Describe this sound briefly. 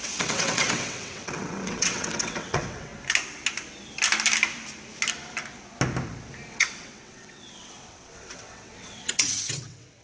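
Scattered knocks and clicks.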